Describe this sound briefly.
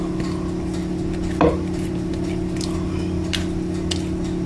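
Rubber spatula scraping and tapping against a glass mixing bowl as thick batter is scraped out. It gives a few scattered soft clicks.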